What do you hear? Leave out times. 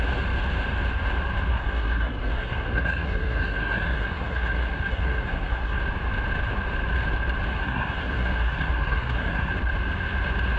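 Motorcycle riding along a city road: steady wind rush with heavy low buffeting, plus engine and road noise.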